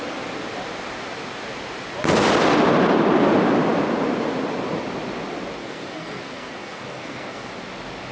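A homemade aerial firework bursting overhead about two seconds in: one sudden loud bang that rumbles and echoes away slowly over the next few seconds.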